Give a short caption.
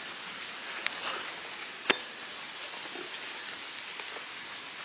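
Steady rain falling on forest foliage: an even hiss with a few scattered sharp taps.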